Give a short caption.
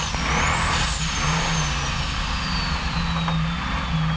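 Formula Offroad buggy's engine at full throttle on a hill climb.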